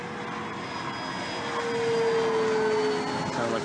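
Electric motor and propeller of a 1700 mm FMS Corsair radio-controlled warbird flying a pass at full throttle: a steady whine that grows louder about halfway through and drops slightly in pitch as the plane goes by.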